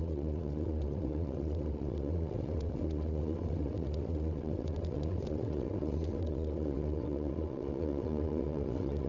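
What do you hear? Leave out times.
Steady low wind rumble on a bike-mounted action camera's microphone while cycling, mixed with road and tyre noise.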